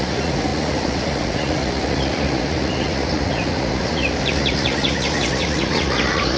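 Steady low outdoor background noise, with a few faint high chirps and, about four and a half seconds in, a two-second trill of rapid high ticks, about seven a second.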